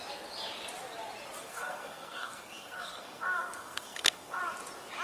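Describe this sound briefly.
Azure-winged magpies calling softly.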